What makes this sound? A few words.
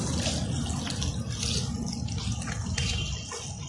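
pool water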